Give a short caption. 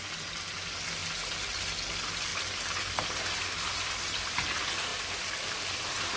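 Mutton pieces sizzling in hot oil in a karahi.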